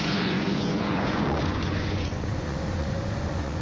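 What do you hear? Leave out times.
Gyrocopter in flight: its engine and pusher propeller run steadily, heard through heavy wind rush in the open cockpit. The engine note shifts a few times as the aircraft manoeuvres.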